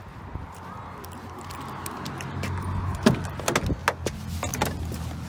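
Keys jingling and a quick run of clicks and knocks as someone opens a pickup truck's door and climbs into the cab, over a steady low hum. The clicks and knocks bunch together from about three to four and a half seconds in.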